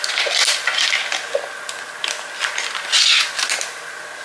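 Paper tracker card and clear plastic binder pocket being handled: faint rustles and light clicks as the card slides into the sleeve, with a longer rustle a little past three seconds in.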